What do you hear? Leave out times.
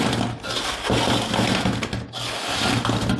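Silicone spatula stirring sugar-crusted fried shakarpara in a steel parat: a dry scraping rustle with small clicks as the pieces, their sugar syrup coating dried hard, tumble against each other and the steel.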